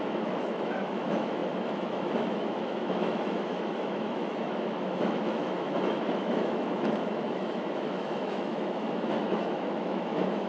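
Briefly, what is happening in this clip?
Passenger train running, heard from inside the carriage.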